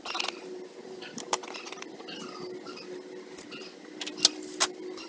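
Scattered light clinks and jangles, like keys or small metal gear jingling as a person walks about. The sharpest two come about four and a half seconds in, over a faint steady hum.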